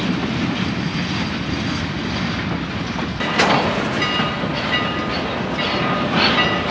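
Freight cars rolling along the track with a steady low rumble of wheels on rail. About three and a half seconds in there is a sharp clank, and after it thin, high wheel squeals come and go.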